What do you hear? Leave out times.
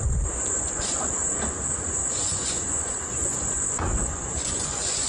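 Steady high chirring of crickets or other insects.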